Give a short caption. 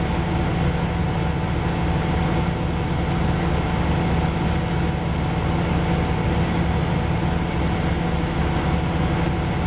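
Dennis Dragon double-decker bus's rear-mounted diesel engine running, heard from inside the saloon.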